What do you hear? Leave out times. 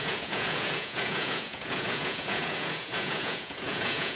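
Freight cars of a CSX trash train rolling past: a loud, steady rumble of steel wheels on rail, broken by irregular clacks and knocks as the wheels pass.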